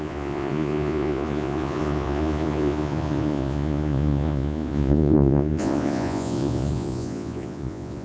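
Motor vehicle engine running close by, with a steady pitched hum that slowly sags. It gets louder to a peak a little past halfway, then fades.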